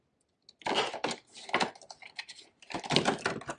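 Paper banknotes and clear plastic binder pockets rustling and crinkling as they are handled. There are about four short bursts of crinkling, starting about half a second in.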